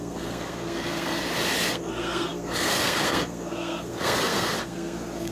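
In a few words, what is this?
blowing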